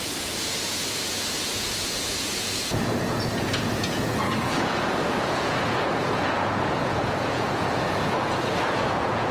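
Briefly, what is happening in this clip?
Steady noise that shifts at each shot change.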